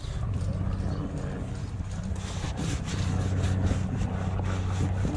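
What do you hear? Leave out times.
A towel being rubbed and wiped over the fabric tube of an inflatable boat, with short scuffs and knocks.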